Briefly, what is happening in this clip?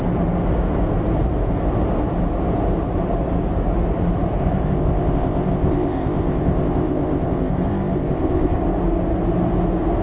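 São Paulo Metro Line 4 train running, a loud steady rumble with several humming tones from its traction motors.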